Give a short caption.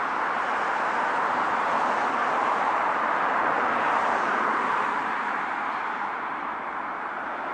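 Road traffic passing on a nearby street.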